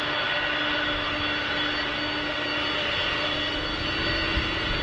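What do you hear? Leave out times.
Jet airliner engines running with a steady whine of several high tones over a broad rush.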